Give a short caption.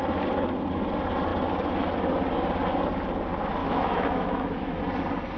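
NH90 military helicopter in flight overhead: steady rotor and turbine sound from its twin Rolls-Royce Turbomeca RTM322 turboshaft engines, with the whine's pitch drifting slowly as the helicopter moves about the sky.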